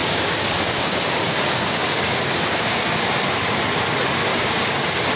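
Muddy, fast-flowing stream pouring over a rock lip just below a waterfall, heard close up as a steady, loud rush of water.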